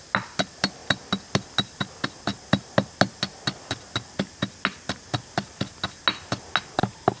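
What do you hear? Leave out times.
Stone pestle pounding salt and dried chili in a stone mortar.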